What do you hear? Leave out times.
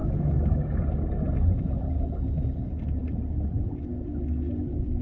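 Underwater ambience.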